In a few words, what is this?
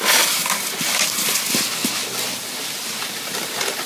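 snow shovel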